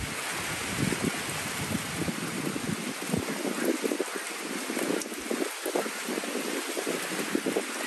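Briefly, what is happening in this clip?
Steady heavy rain falling on a corrugated roof and the ground around it, with drops running off the roof edge.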